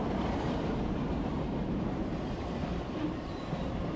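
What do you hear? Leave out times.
A double-stack intermodal freight train's well cars rolling past, with a steady noise of steel wheels on rail.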